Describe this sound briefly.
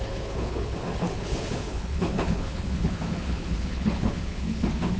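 Inside a streetcar as it runs: a steady low rumble with a few sharp knocks and clicks scattered through it.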